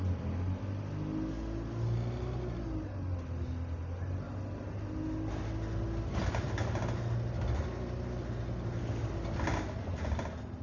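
Double-decker bus engine running on the move with a moaning drone whose pitch rises and then falls about one and a half to two and a half seconds in. Short spells of clatter come about six and a half and nine and a half seconds in.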